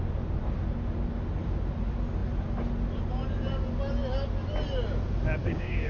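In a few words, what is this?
train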